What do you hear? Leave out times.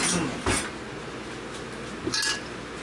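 A metal utensil clinking and knocking against glass dishes while food is served out.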